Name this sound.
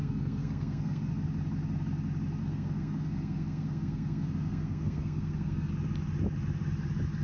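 truck engine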